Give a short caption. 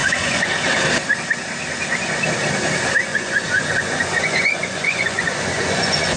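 Cordless drill driving a hole saw through the 3/4-inch plywood bottom of a cabinet.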